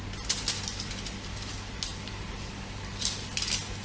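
A fork scraping and crinkling the aluminium foil on a baking tray as a baked cookie is pried loose, in a few short scratchy bursts: about half a second in, at about two seconds, and twice between three and four seconds. A steady low hum runs underneath.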